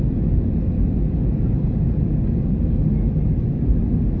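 Steady low rumble of jet engines and rushing air inside the cabin of an Airbus A320 climbing after takeoff.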